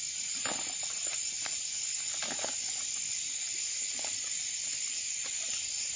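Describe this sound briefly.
Outdoor rural ambience: insects buzzing steadily at a high pitch, with scattered light clicks and rustles and a chicken clucking briefly a couple of times.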